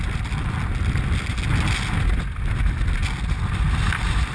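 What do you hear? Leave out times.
Strong wind buffeting a helmet-mounted camera's microphone.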